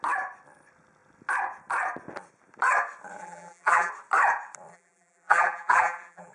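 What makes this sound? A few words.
dog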